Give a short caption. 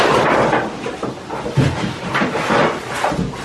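Kraft wrapping paper rustling and crinkling as a rolled side of heavy Herman Oak holster leather is unwrapped and rolled out on a wooden table.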